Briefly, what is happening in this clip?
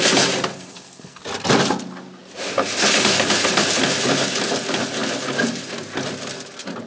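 Crushed gravel tipped out of a wheelbarrow, pouring and sliding onto a pile in a loud, steady rush.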